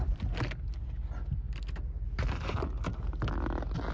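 Irregular knocks, scrapes and creaks of boots and hands on a frosty plastic truck bed cover as someone climbs onto the back of a pickup, over a steady low rumble.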